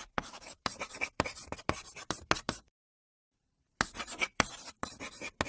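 Pen scratching in quick drawing and writing strokes, in two runs separated by a pause of about a second.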